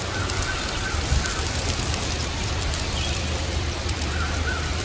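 Geese honking in two short bouts about four seconds apart, over a steady low rumble.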